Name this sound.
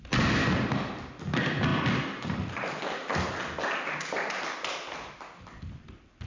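board break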